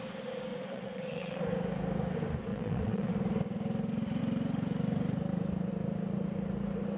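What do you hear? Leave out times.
Steady rush of wind and road noise picked up by an action camera mounted on a moving bicycle.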